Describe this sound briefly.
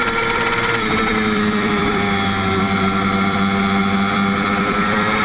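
Motorcycle engine running at road speed. Its pitch sags and climbs through the bends.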